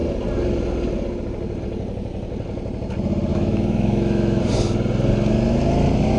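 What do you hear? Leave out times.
Suzuki V-Strom motorcycle engine running on the road.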